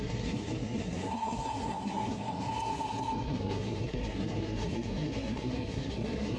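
Fairy Queen steam train running, heard from aboard a coach: a steady rumble and rattle of the wheels, with one long whistle starting about half a second in and lasting about two seconds. The sound cuts out for an instant near the end.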